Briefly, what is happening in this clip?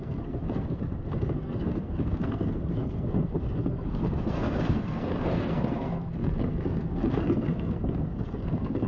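Electric ATV riding over rough ground: wind buffeting the microphone over a continuous low rumble from the tyres, with many small knocks and rattles from bumps.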